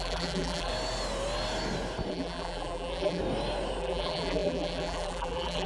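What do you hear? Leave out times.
Handheld electric paint sprayer (Penkiya-kun) running with a steady whine whose pitch dips and recovers again and again.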